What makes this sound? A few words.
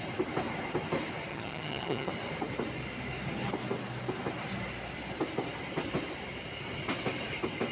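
train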